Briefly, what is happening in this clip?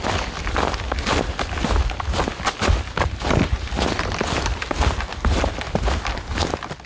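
Hiker's footsteps on a forest trail: a quick, irregular run of short scuffs and clicks from boots on the ground, over a steady low rumble on the microphone.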